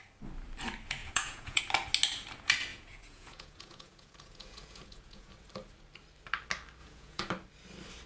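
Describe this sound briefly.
Small metal clicks, taps and scraping as a screwdriver and a utility-knife blade work at the steel front plate of an old AXA glazing point driver, taking it apart.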